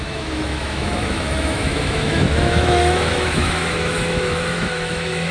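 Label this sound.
skid steer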